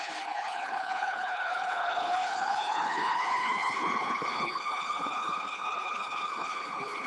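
Siren of a fire department heavy rescue truck responding, a wail whose pitch falls slowly and then climbs again from about two seconds in.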